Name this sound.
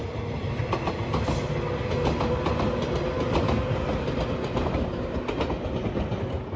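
train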